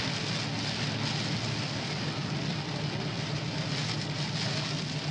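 Heavy rain hitting the windshield and body of a moving vehicle at highway speed: a steady, dense hiss over a low, even hum of engine and tyres on the flooded road.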